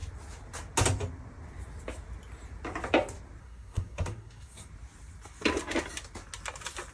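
A spatula scraping and tapping peanut butter off into a mixing bowl, then being set down: a handful of light knocks and clicks spread over several seconds.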